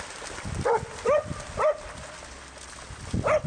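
Dogs barking: three quick barks in a row about half a second in, then one more near the end.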